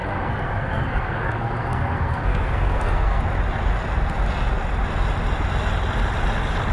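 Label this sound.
road traffic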